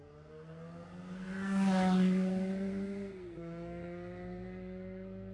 Jacksons Ln, Scarborough, UK - olivers mount road racing 2021 ...
bob smith spring cup ... ultra-lightweights qualifying ... luhd pm-01 to zoom h5 ...